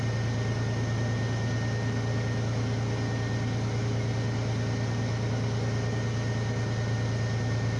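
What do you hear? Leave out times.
Boom truck's diesel engine, revved up to drive the crane, running steadily under load with a steady high whine.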